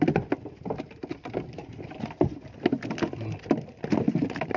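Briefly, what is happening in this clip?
Irregular knocks, clatter and rattling from a plastic bucket of freshly caught mackerel being gripped by its wooden handle and shifted about.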